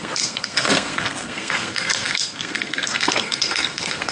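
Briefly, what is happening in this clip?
Irregular crackling and crunching of plastic garbage bags being filled and carried, with footsteps on gravel.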